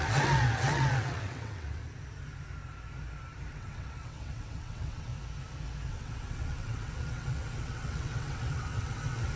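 GM Performance crate 350 small-block V8 with a carburetor, blipped briefly at the throttle near the start, then settling back to a steady idle as it warms up, through a loud exhaust.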